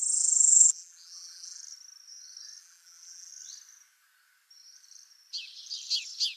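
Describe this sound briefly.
European greenfinch nestlings begging while an adult feeds them at the nest.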